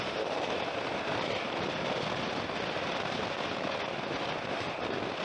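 Wind rushing and crackling over the camera microphone of a moving motorcycle, a steady buffeting rush with road and engine noise underneath.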